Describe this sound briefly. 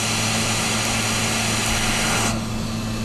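Hot air rework station set to 400 degrees blowing a steady hiss of hot air onto a circuit board to melt the solder under a chip.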